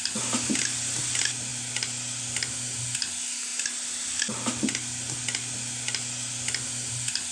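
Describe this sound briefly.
A hard disk drive running with its cover off, platter spinning.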